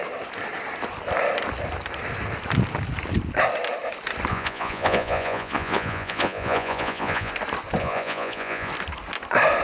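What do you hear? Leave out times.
A mountain bike rolling and rattling over a rough, muddy trail and wooden log steps, with a steady run of small clicks and knocks.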